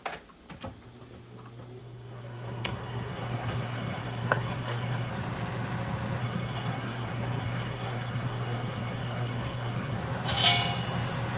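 Water at a rolling boil in a pan on an electric cooktop: a steady seething noise with a low hum that comes in about half a second in. A single sharp metallic clink sounds near the end.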